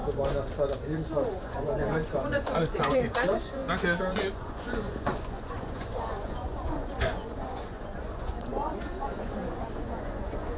Aufschnitt und haben Sie Entenbrust? Markt Große Bergstraße. 31.10.2009 - Große Bergstraße/Möbelhaus Moorfleet
Imbiss zum Backhus/Markt Große Bergstraße